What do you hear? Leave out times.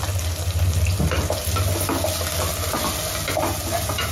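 Wooden spatula stirring onion, tomato and green chilli masala in a pot over a gas flame, with irregular scrapes and knocks against the pot and a light sizzle of frying.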